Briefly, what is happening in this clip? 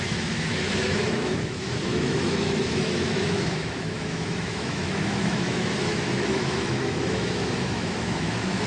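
Several demolition derby cars' engines revving together, their pitches rising and falling over one another, with a few bangs as the cars ram each other.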